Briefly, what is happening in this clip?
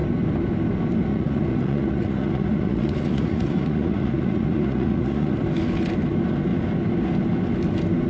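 Steady drone of a jet airliner's engines at low taxiing power, heard from inside the cabin, with a constant hum of several steady tones over it.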